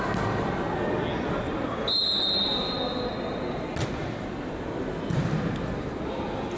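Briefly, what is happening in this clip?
Ecuavoley ball thuds on the hands and the wooden court of an indoor sports hall, a few sharp impacts with reverberation over the hall's murmur of voices.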